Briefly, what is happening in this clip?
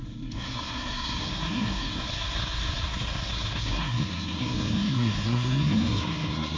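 Small off-road 4x4's engine revving up and down again and again as it churns through deep mud, the revs rising and falling in long swells under load.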